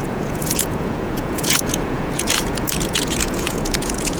Danby Road Ithaca, NY, USA - Scraping bark off a tree
I went for a walk in the Ithaca College Natural Lands and recorded myself scraping bark off of a tree. Recorded on a mix pre-6 with a shotgun microphone. Very windy day with almost a foot of snow on the ground for some parts of the walk.